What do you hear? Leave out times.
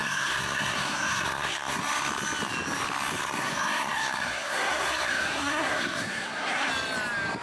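Align T-Rex 600 Nitro radio-controlled helicopter in flight: its nitro engine and rotor blades run continuously, with the pitch swinging up and down again and again as it flies 3D aerobatics.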